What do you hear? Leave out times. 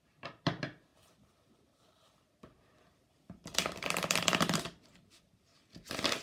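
A deck of tarot cards being shuffled by hand: a few soft taps and clicks of cards.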